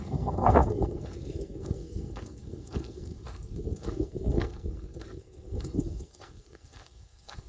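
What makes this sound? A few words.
footsteps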